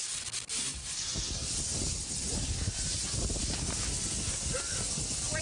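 A loud, steady rushing hiss of air, with a deep low rumble under it, sets in just after the start and keeps on without a break.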